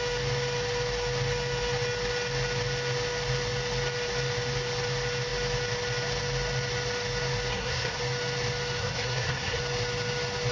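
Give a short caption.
CNC router spindle running at constant speed while its engraving bit cuts a design into 3 mm cardboard: a steady high whine over a hiss, with no change in pitch.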